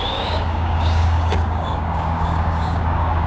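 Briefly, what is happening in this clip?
A 1/10-scale electric RC monster truck running outdoors.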